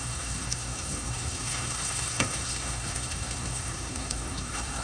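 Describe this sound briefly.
Hot oil deep-frying a batch of bajiyo fritters in a stainless steel pot: a steady bubbling sizzle.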